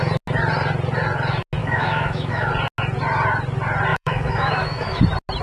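Birds calling over a steady low hum; the sound drops out completely for a moment about every second and a quarter.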